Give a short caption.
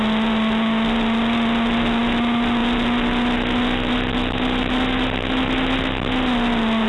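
Onboard sound of a historic Berta Formula 3 car's Volkswagen engine at high revs.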